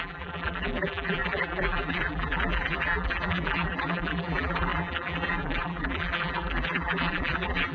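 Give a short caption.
Mountain bike rolling over a gravel dirt track: a dense clatter of tyres crunching on loose stones and the bike rattling over the bumps.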